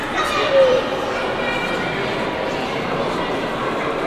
Berlin, Museum für Naturkunde - big hall, ambience
ambience in the big hall of the Museum für Naturkunde. huge skeletons of dinosaurs all around, lots of visitors on this Saturday afternoon
(Sony PCM D50, EM172 binaural)
Berlin, Germany